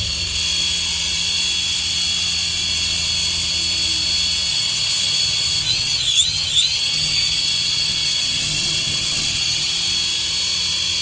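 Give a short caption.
Toy coaxial RC helicopter's small electric motors and twin rotors running in a low hover: a steady high-pitched whine made of several tones.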